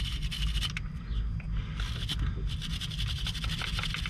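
A brush scrubbing a battery terminal clean: rapid, irregular scratching strokes, with a faint steady low hum underneath.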